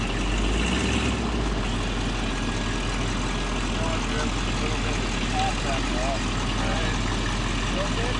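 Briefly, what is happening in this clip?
Truck engine idling steadily.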